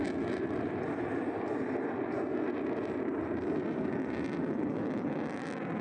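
Single F135 afterburning turbofan of an F-35A Lightning II fighter, afterburner lit, giving a loud, steady jet noise as the aircraft climbs away steeply overhead.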